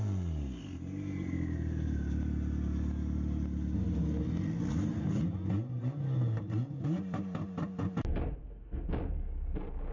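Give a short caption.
Turbocharged Honda K24 four-cylinder in a 2013 Civic Si revving hard through a burnout.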